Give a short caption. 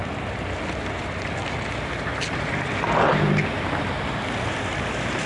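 Heavy diesel engine of a dump truck running steadily, with street noise, growing gradually louder.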